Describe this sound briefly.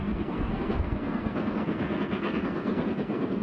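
Steam train running along the line: a steady, unbroken noise of the locomotive and its coaches on the track.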